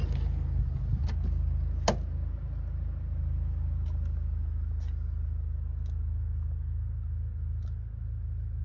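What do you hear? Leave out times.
Land Rover Defender's Puma 2.2-litre four-cylinder diesel idling with a steady low rumble.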